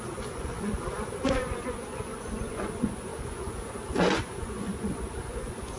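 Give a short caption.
Honeybees buzzing around a freshly opened hive during a nuc transfer, a steady hum with a few single bees flying close past the microphone, each a short swell that rises and fades.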